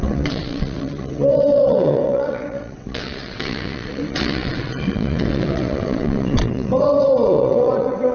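Longsword sparring in a large hall: sharp knocks of steel training swords and footsteps on the wooden floor during the exchange, between two loud shouted calls about a second in and near the end. The second call comes as the referee stops the bout.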